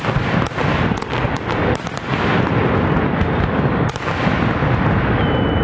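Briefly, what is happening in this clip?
Aerial fireworks display: a rapid, unbroken barrage of shell bursts and bangs.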